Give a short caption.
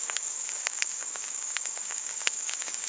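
A steady high-pitched chorus of crickets, with the wood campfire crackling and popping irregularly throughout.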